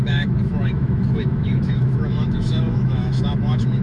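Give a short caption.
Steady road and engine drone inside the cabin of a 2017 Honda Civic EX-T, its 1.5-litre turbo four cruising at highway speed, with voices heard on and off over it.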